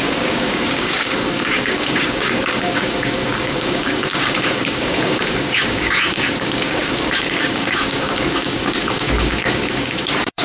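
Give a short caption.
A kitten licking and chewing at a wedge of watermelon: a run of small irregular clicks and smacks over a steady low hum.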